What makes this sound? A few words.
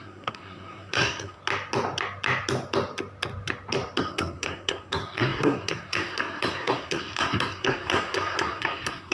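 spoon and bowl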